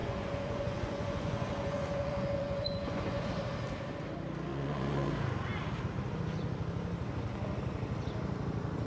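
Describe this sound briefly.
Motor scooter on the move.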